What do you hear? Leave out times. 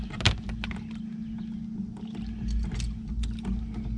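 Sounds aboard a small fishing boat drifting on calm water: a steady low hum and rumble with scattered light clicks and knocks of fishing gear being handled.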